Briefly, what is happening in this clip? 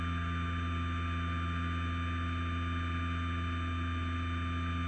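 Light aircraft's engine and propeller in level flight, a loud, steady drone of several constant tones that does not change pitch.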